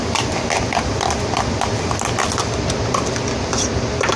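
Clear plastic clamshell case of a laptop memory stick being handled and opened: an irregular run of sharp plastic clicks and crackles.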